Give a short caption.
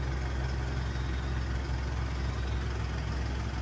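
Isuzu Elf NLR Euro 4 minibus's diesel engine idling steadily with a low, even rumble.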